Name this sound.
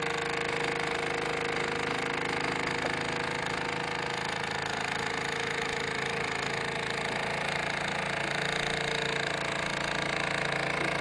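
steam engine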